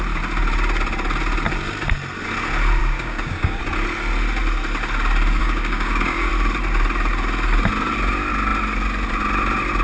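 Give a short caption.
KTM dirt bike engine running on a trail ride, its revs rising and falling with the throttle, with a few sharp knocks and clatter from the bike over the rough ground.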